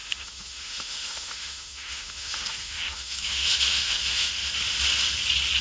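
Snowboard edge scraping over hard-packed snow, growing louder about halfway through as the board carves a turn, over a low rumble of wind on the microphone.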